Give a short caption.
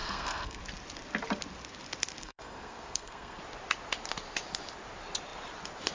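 Wood cooking fire crackling, with irregular sharp pops.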